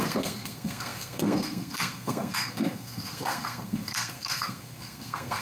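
Kittens jumping and landing on a hardwood floor: irregular paw thumps and scampering taps, with one heavier thud about one and a half seconds in.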